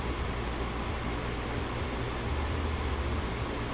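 Steady faint hiss with a low hum underneath, and no distinct events: recording background noise.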